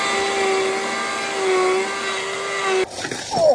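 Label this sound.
power tools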